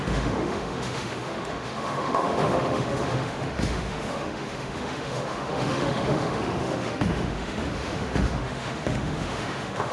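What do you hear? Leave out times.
Bowling alley din: bowling balls rolling down the lanes in a continuous rumble.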